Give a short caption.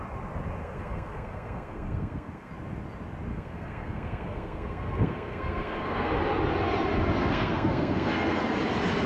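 Airbus A320-family twin-jet airliner on landing approach with gear down, its engines running as it comes in low.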